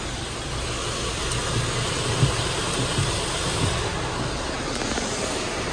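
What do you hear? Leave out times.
Water spray from an N/S drive-through bus wash hitting a car's windshield and body, heard from inside the cabin.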